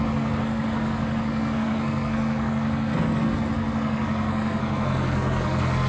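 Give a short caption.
Ford 655D backhoe loader's diesel engine running steadily while the backhoe arm is worked hydraulically up into its folded position. The engine note steps up and down in pitch several times.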